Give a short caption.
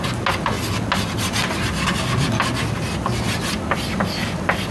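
Chalk writing on a chalkboard.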